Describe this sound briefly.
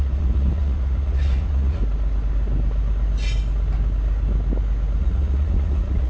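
Boat engine running steadily, a continuous low drone heard on board.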